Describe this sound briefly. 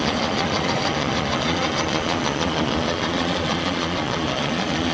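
Mecof 40C radial drilling machine running: a steady mechanical whir with a fast, even ticking.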